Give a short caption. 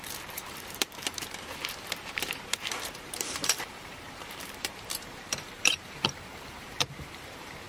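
Roasted coffee beans rattling and clicking as they are poured into a stainless steel hand coffee grinder, with a denser clatter as the crank handle is fitted.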